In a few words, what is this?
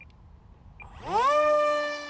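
RC plane motor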